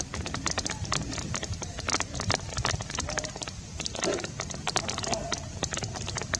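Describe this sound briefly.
Light rain pattering: a steady crackle of many small drops.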